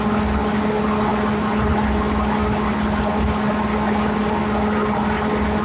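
Steady low hum with a faint hiss and low rumble: the room's background tone.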